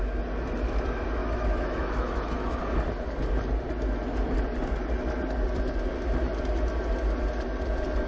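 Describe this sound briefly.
G-scale model freight train rolling steadily along its track, heard from on board a boxcar: a continuous close rumble of wheels and running gear, heaviest in the low end.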